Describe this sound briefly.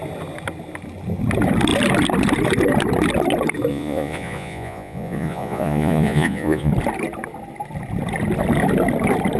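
Scuba diver's exhaled bubbles from the regulator, recorded underwater.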